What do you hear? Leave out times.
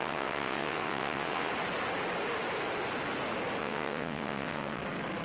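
Qased rocket's motor firing at liftoff and climb-out: a loud, steady roar.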